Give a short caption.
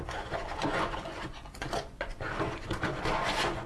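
Hands handling small metal 8-gram CO2 cartridges and a cardboard box insert: irregular light clicks and rustles.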